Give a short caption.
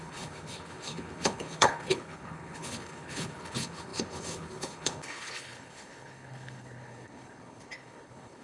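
A kitchen knife slicing a lemon into rounds on a plastic cutting board: a series of sharp cuts and taps of the blade on the board.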